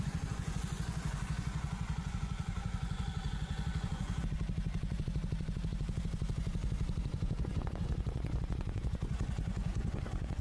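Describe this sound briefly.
Jawa motorcycle's 293 cc single-cylinder engine idling steadily through its twin silencers, freshly started, with an even, rapid firing beat.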